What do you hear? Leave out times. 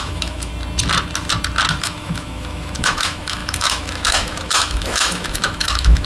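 A Megaminx puzzle being turned by hand: rapid clicks of its plastic faces snapping through turns, in quick runs broken by short pauses.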